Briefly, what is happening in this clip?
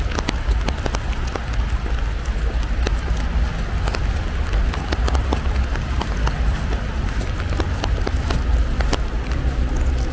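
Rain falling, with many separate drops ticking sharply close by over a steady hiss and a constant low rumble.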